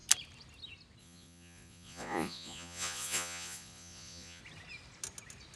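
A sharp click under half a second in, then a short whir falling in pitch and a light splash: a cast with a baitcasting reel, the lure landing on the water. Birds chirp faintly.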